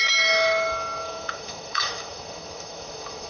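Stainless-steel idiyappam press clanging once against a steel dish, ringing clearly for about a second and a half before being cut short, followed by a light knock about one and a half seconds in.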